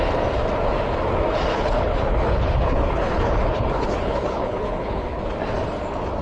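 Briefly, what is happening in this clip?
Wind rushing over a handlebar-mounted action camera's microphone as a road bike rolls along a tarmac lane, a steady noise with a low rumble from the tyres.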